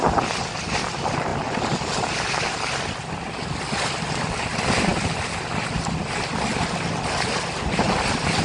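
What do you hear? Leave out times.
Wind buffeting the microphone over the rush of water from a boat under way, rising and falling in gusts.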